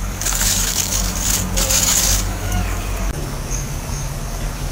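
Dry shallot skins rustling in a plastic basket as hands pick through the shallots, for about two seconds, followed by a single short thump about three and a half seconds in.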